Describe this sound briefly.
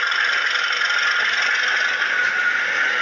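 Sound of a model British Rail Class 37 diesel locomotive running steadily, with a high whistle held over the engine noise.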